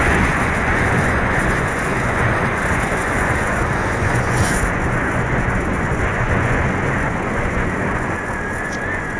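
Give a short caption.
Onboard-camera audio of an electric FPV-Raptor 1600 model plane in flight: steady rush of air and propeller noise from its electric motor, in strongly gusting wind, with the propeller slightly out of balance.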